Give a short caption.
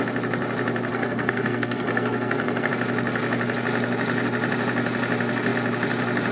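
Small electric motor, salvaged from a battery weed eater, spun up as a generator and whirring steadily with a low hum and a high whine.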